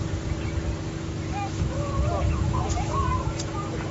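Wind rumbling on the microphone, with a cluster of faint, short bird calls through the middle.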